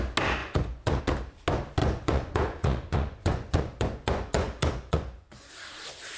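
Hand tapping a carbon trim strip onto a BMW E92 M3 door panel to seat its clips: a quick run of dull knocks, about four a second. Near the end the knocks stop and give way to a brief rubbing as the hand sweeps along the trim.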